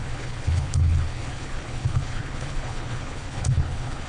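Computer keyboard keys clicking as a few scattered keystrokes are typed, faint, over a low steady hum.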